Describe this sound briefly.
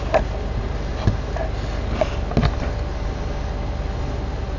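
Steady low hum and hiss from the recording microphone.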